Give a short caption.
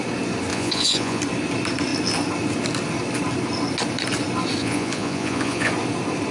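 Scattered sharp clicks and taps from Ragdoll kittens scrambling and playing on a tile floor and cardboard scratcher.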